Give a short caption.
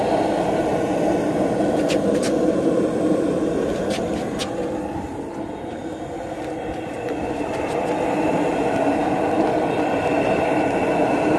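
A propane wok burner running with a steady flame noise.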